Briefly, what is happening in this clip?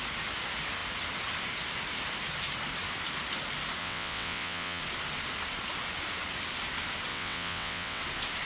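Steady rain falling on trees and surfaces, an even hiss with a few sharper drop ticks.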